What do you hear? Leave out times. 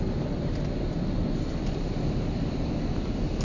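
Steady airliner cabin noise, the engines and rushing airflow of a jet descending on its landing approach, heard inside the cabin.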